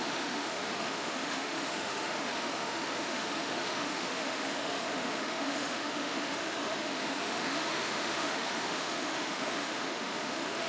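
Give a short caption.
Airliner jet engines running on the airfield: a steady, even roar with a faint steady whine over it.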